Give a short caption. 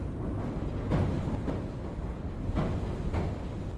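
An electric commuter train crossing a steel truss bridge.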